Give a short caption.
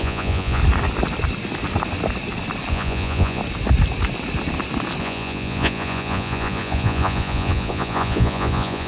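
A pot of rica-rica stew bubbling at a boil while the meat braises: a steady hiss with many small pops.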